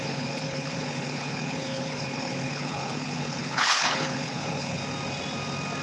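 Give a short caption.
JCB backhoe loader's diesel engine running steadily under working load.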